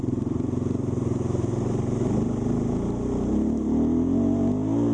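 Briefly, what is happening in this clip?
Engine of an off-road vehicle running under load on a rough dirt track. Its pitch rises and falls with the throttle.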